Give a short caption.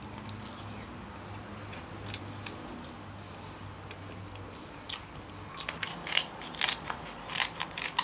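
Close-miked mukbang eating sounds: quiet chewing.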